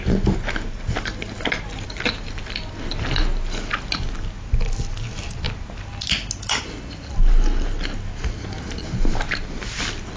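Close-miked mouth sounds of a person chewing a spoonful of moong dal halwa: soft, wet, irregular smacks and clicks, with a couple of sharper clicks about six seconds in.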